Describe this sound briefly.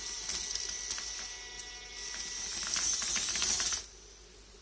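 Micro RC crawler's tiny N20 geared drive motor whining under load as the truck climbs rock, with scattered small clicks.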